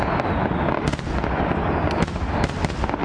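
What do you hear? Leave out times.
Daytime fireworks display.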